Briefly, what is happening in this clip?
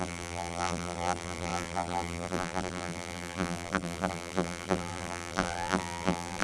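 A thick rice-flour dough for khichu being stirred in a pot.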